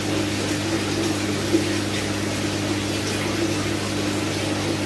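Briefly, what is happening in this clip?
Aquarium water pump running with a steady low hum over an even rush of moving water.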